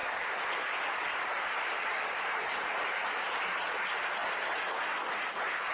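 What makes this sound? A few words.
audience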